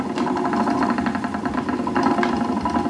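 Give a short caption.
Wooden treadle spinning wheel spinning wool: the big wheel and flyer turning with a steady whir, with occasional light knocks.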